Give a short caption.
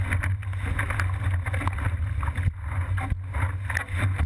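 Water rushing and spraying past the nose of a surfboard riding a wave, with wind buffeting the board-mounted GoPro's microphone: a steady low rumble under a hiss of spray.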